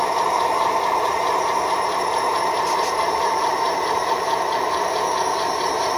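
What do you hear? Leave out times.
Model train running.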